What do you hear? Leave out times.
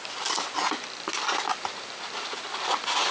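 Clear Scotch tape being pulled off its roll in short, crackly strips and torn off, with irregular sharp clicks and rustles as the strips are pressed onto foam board to hinge an aileron.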